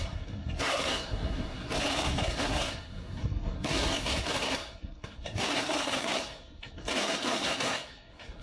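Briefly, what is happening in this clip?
Pneumatic impact wrench hammering on a car's wheel lug nuts, in about ten short rattling bursts with brief pauses between.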